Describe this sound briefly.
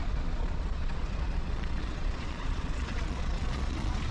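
City street traffic: the steady rumble of passing cars and heavier vehicles.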